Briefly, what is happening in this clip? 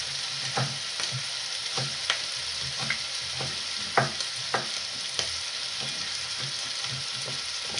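Minced meat sizzling steadily in a frying pan on a gas stove, with a knife chopping red onion on a wooden board in irregular sharp knocks.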